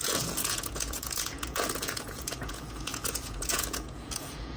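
Foil wrapper of a trading-card pack crinkling as it is handled and pulled open to take the cards out: a run of sharp crackles, loudest about two seconds in and thinning out toward the end.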